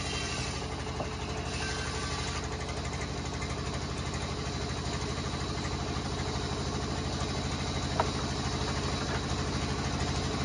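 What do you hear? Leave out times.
Large sawmill band saw running steadily, its drive humming, while the blade cuts through a wooden slab. A high hiss comes and goes in several stretches as the blade bites into the timber.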